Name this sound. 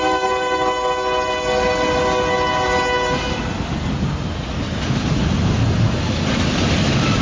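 train horn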